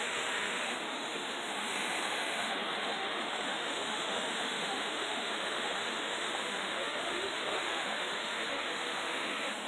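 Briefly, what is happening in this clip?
Small jungle waterfall rushing over rocks into a plunge pool close by, a steady, even rush of falling water.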